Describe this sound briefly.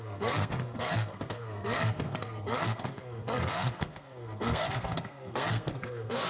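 Lamborghini Aventador SV's 6.5-litre V12 through an Armytrix aftermarket exhaust, revved in quick blips while the car stands still, with sharp crackles as each rev falls away.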